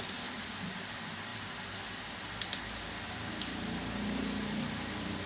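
Steady mechanical hum like a fan, with a few light clicks from the plastic housing of a keypad phone being pried apart and handled; the hum swells a little about two thirds of the way in.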